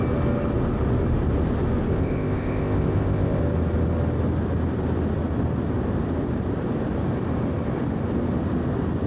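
Small helicopter in flight: a steady rush of rotor, engine and air noise.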